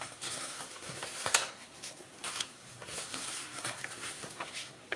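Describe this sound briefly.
Crisp paper banknotes being counted by hand, each note flicked and laid down with a short rustle and snap, in a faint, irregular run.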